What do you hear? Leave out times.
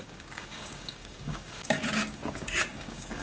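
Metal spatula clinking and scraping against a frying pan as stuffed flatbreads (bolani) are turned in hot oil, in scattered short knocks, over a faint sizzle.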